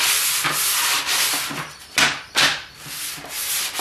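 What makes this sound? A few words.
handsaw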